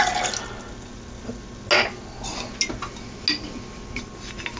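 Bourbon poured from a steel jigger into a glass mixing glass, a short splash at the start, followed by a few sharp knocks and clinks of glass and metal, the loudest about two seconds in.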